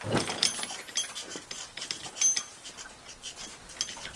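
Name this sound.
metal clunks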